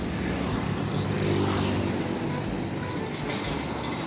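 Road traffic noise, with the steady engine of a car-carrier truck driving past among other cars and motorbikes; it cuts off suddenly near the end.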